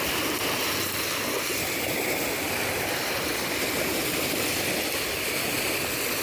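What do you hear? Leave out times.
Small sea waves breaking and washing up a gravelly shore.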